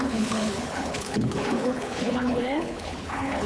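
Several women switchboard operators talking at once, their voices overlapping, with scattered sharp clicks.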